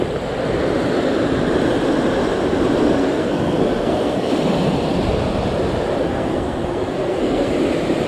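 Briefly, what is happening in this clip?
Sea swell surging and washing over the rocks just below, a steady rushing that rises and falls in surges, with wind on the microphone.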